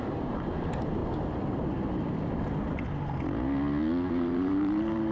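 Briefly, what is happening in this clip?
Husqvarna motocross bike engine heard from on board, revving up and dropping back again and again as the rider accelerates and rolls off around the track, over a steady rush of wind and track noise, with a few brief knocks.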